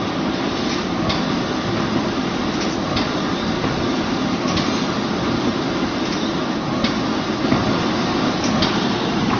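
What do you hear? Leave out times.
Semi-automatic flute laminating machine running: a steady mechanical clatter from its rollers and paper feed, with irregular sharp clicks and knocks.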